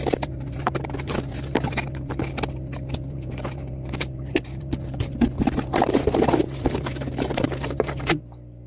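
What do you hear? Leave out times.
Scissors cutting through corrugated cardboard: an uneven run of crunching snips and clicks, with the cardboard pieces rustling as they are turned and moved.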